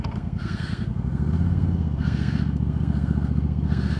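Suzuki Marauder cruiser motorcycle engine running at low revs with a steady low pulsing beat, growing louder about one and a half seconds in as the throttle opens.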